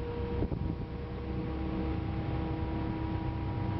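Boat engine running steadily, a low hum with a few faint steady tones above it.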